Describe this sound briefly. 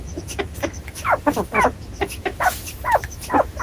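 Silkie chickens clucking quietly in short, scattered calls.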